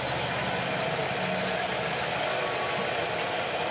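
Hot oil sizzling steadily in a large wok of deep-frying chicken, under a steady low engine-like drone.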